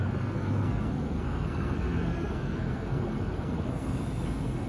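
Steady hum and rush of a Bombardier Innovia APM 100 rubber-tyred people-mover car standing at the platform with its doors open, its onboard equipment running before departure. A faint high hiss comes in about four seconds in.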